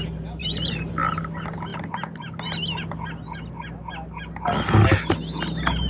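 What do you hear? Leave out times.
Birds calling, a string of many short chirping calls.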